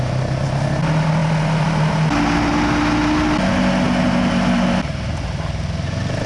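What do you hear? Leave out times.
Ski-Doo Grand Touring snowmobile engine running under way.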